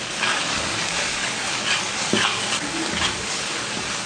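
Onion-tomato masala with chilli and turmeric pastes sizzling in mustard oil and ghee in a hot kadai as it is stirred, with several short scrapes or knocks of the spatula against the pan.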